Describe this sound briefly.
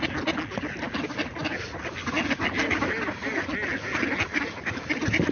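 A large flock of mallards quacking continuously while they feed, a dense, overlapping chatter of quacks with many short clicks mixed in.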